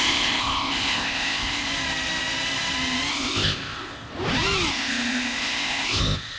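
GEPRC CineLog 35 cinewhoop's brushless motors and ducted propellers whining steadily in flight. Twice, near the middle and near the end, the whine swoops up, falls away quieter and climbs back as the throttle is cut and punched again.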